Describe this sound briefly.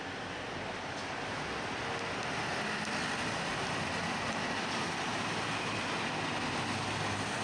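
Street traffic noise.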